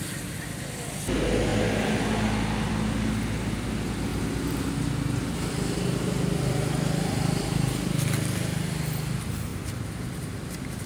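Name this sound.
motor vehicle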